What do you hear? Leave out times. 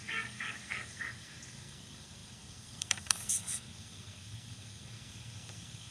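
Mallard quacking.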